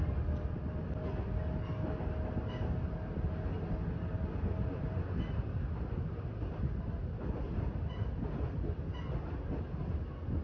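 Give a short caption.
Steady ride noise inside a moving diesel railcar: a low rumble of the engine and wheels on the rails, with scattered faint clicks from the track.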